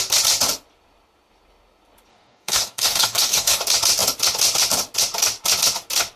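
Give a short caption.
Olympia Traveller De Luxe manual portable typewriter being typed on.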